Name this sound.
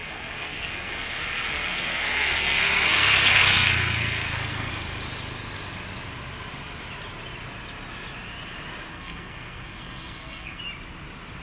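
road vehicle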